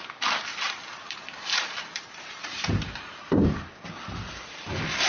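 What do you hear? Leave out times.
Irregular wooden knocks and thuds with rustling, as old things are handled and moved about, and footsteps on bare wooden floorboards.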